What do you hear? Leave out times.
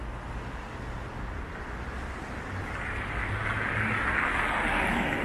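City street traffic: cars driving over a wet, slushy road, their tyres hissing over a low engine rumble.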